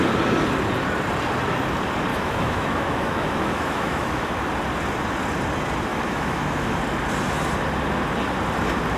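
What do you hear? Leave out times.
Several coupled Class 37 diesel locomotives running as a light-engine convoy, their English Electric engines giving a steady rumble as they pass slowly.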